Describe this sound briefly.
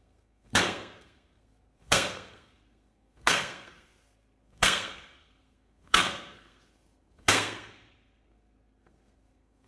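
Hammer blows driving a new driveshaft carrier bearing onto its shaft against a steel tube.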